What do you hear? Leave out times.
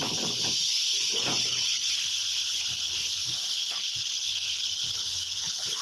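Chicken pieces and masala sizzling in hot oil in an aluminium pot, a steady hiss, while a steel ladle stirs them.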